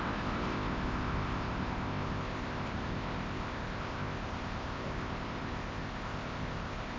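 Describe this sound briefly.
Steady loud din of cement-plant machinery and the bag-loading conveyor belt running.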